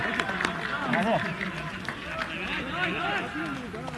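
Several people shouting and calling out at once, their voices overlapping, in celebration of a goal at a football match.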